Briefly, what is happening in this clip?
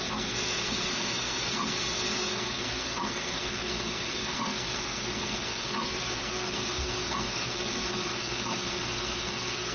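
2013 Datron M8 Cube CNC machine running with a steady hiss.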